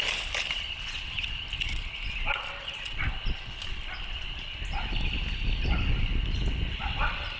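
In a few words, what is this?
frogs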